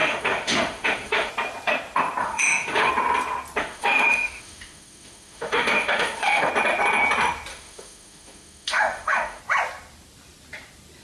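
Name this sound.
dishes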